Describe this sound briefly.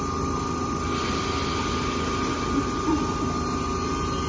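Keihan 13000 series electric train standing at the platform.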